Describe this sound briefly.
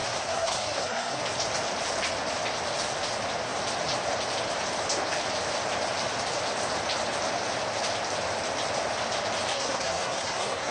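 Heavy rain falling steadily, a dense even hiss with many fine drop ticks.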